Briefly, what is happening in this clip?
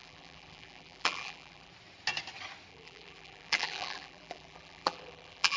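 Black spatula stirring and scraping a metal wok of frying cauliflower and meat, with sharp knocks and scrapes in bursts over a steady sizzle.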